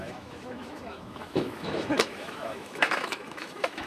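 Stunt scooter rolling on concrete, with a few sharp clacks as it knocks against the ground.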